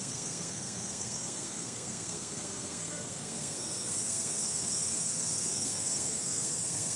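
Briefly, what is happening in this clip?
Cicada buzzing.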